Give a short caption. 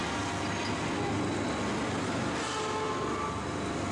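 Paper-pulp egg tray forming machine running: a loud, steady machine hum with a few spells of hissing air now and then.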